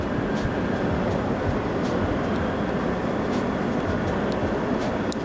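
Steady, loud low rumbling background noise, with a few faint clicks from plastic tail-light wiring connectors being handled.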